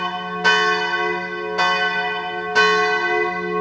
Poschiavo, Schweiz - Morgen einläuten
Poschiavo erwacht mit Glockenklang